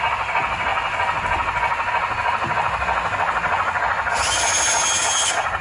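Sound decoder of an HO-scale Union Pacific steam locomotive playing steady, quick steam chuffing as the model runs. About four seconds in comes a brief burst of high steam hiss, lasting about a second.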